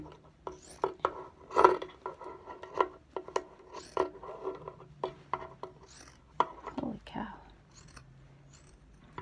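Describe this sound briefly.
Sharp fabric scissors cutting through thick cotton t-shirt jersey.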